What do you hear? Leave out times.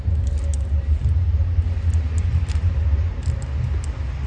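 Scattered light clicks and small rattles as a spin-on oil filter is handled and turned in the hand, over a steady low rumble.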